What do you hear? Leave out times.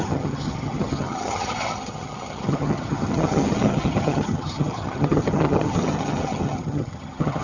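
Skateboard wheels rumbling over coarse asphalt at speed, with wind buffeting the microphone; the rough noise swells and fades several times.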